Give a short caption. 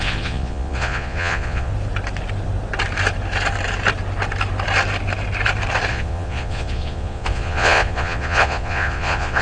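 Metal detector beeping over a buried target.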